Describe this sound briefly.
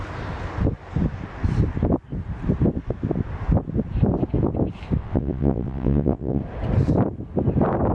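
Jet engines of a twin-engine narrow-body airliner climbing out after takeoff and passing overhead.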